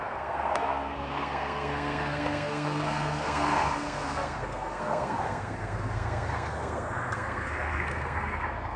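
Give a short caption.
Road traffic: vehicles passing one after another, each swelling and fading.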